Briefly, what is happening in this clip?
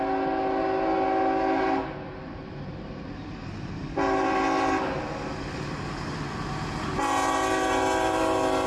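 Freight locomotive air horn sounding five blasts of different lengths.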